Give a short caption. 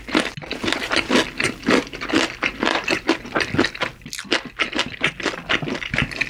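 Close-miked eating of fried chicken and cheese balls: steady, irregular crunching and chewing, a dense run of small crackles and bites throughout.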